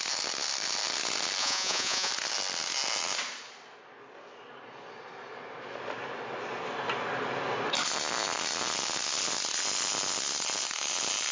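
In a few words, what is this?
welder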